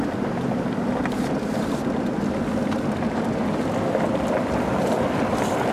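Steady engine and road noise heard from inside a car's cabin while driving on a rough dirt road, with a few light knocks and rattles.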